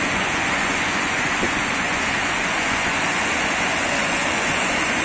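Steady hiss and rumble of road traffic on a wide multi-lane road, with no single vehicle standing out.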